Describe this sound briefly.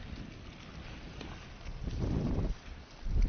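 Wind buffeting an action camera's microphone as a loud, uneven low rumble, mixed with the wash of small waves on a rocky shore.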